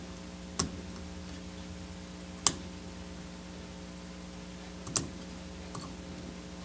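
A handful of faint, sharp, irregularly spaced clicks from small metal tools tapping against the open Reactor Atom watch's case and the new SR626 (377) button-cell battery as it is worked in under its retainer.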